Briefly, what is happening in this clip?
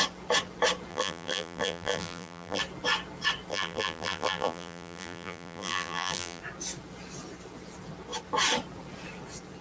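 4B graphite pencil scratching on drawing paper in short, quick hatching strokes, in runs with brief pauses, as the shading of a drawing is darkened for contrast.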